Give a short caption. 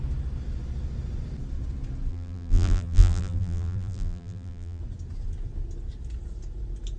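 Inside a motorhome's cab while driving: steady low engine and road rumble, with occasional short knocks and rattles.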